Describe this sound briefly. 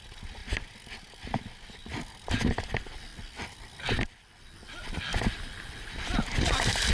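Giant Trance full-suspension mountain bike ridden fast down a dirt trail: tyres rumbling over the ground with a constant run of irregular knocks and rattles from the bike as it hits roots and bumps.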